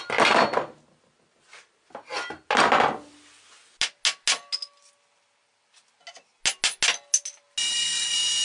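Metal clattering twice, then sharp ringing hammer strikes on metal in two quick groups of about four each. Near the end a small belt grinder starts and runs steadily with a high whine and hiss.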